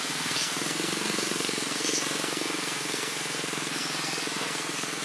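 Motorcycle engine idling steadily, a fast even low pulsing, with a few faint bird chirps over it.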